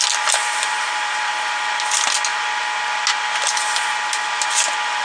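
Sugar being scooped from a plastic bag into a steel measuring cup: faint scattered rustles and light clicks over a steady faint hum.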